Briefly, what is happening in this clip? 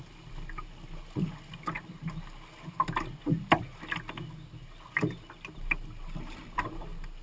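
Water sloshing against a canoe's hull in a shallow, stony river, with frequent short knocks and bumps carried through the hull as the canoe is moved along.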